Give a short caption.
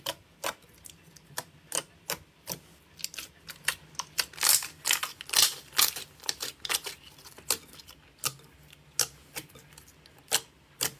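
Hands squeezing and poking thick slime in a glass bowl, with sharp wet pops and clicks as air pockets burst.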